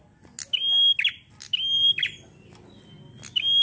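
Caged prenjak calling loudly: three repeated phrases about a second apart, each a short steady high whistle that ends in a quick falling note.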